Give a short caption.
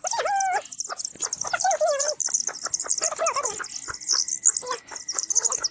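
A brood of chicks peeping constantly, high-pitched.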